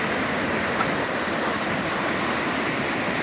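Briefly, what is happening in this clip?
Steady rush of a wide river in flood, an even noise with no separate events.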